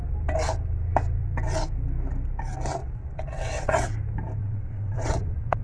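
A spatula scraping and stirring dry semolina against a steel kadhai, with repeated gritty scraping strokes about one or two a second, as the semolina is roasted in ghee until brown.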